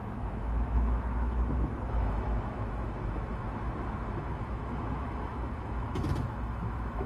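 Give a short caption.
Steady low rumble heard from inside a parked car.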